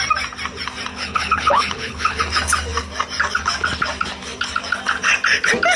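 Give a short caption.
Laughter.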